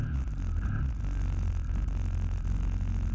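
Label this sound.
ATV engine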